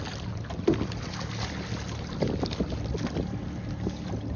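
Steady low rumble of the fishing boat, with one sharp knock about a second in and several small splashes and knocks as a walleye is scooped into a landing net at the water's surface.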